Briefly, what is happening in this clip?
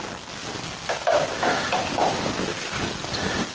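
Kitchen handling sounds: a metal spoon and raw chicken drumsticks knocking against glass bowls as marinade is spooned over the drumsticks and more are moved across. A few short, sharp clinks.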